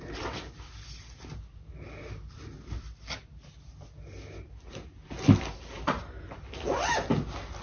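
Cross-stitch fabric and a cloth project bag being handled: faint rustling with light clicks, and a soft thump about five and a half seconds in.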